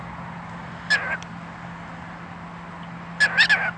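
Cockatiel chirping: one brief chirp about a second in, then a quick run of short chirps near the end.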